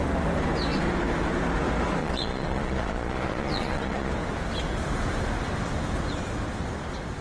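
Outdoor ambience: a steady background rush with short, high bird chirps about once a second, slowly fading toward the end.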